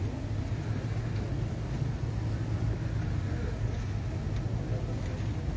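Idling vehicle engine, a steady low rumble.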